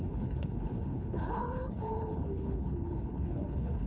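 Steady low rumble inside a jet airliner's cabin as the plane rolls along the ground, engine and rolling noise blending into one even drone.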